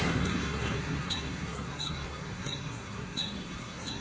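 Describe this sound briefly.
Street traffic running steadily.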